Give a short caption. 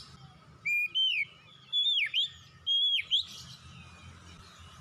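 Oriental magpie-robin (kacer) singing.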